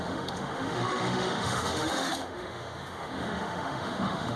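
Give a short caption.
Pot of water at a rolling boil, bubbling steadily.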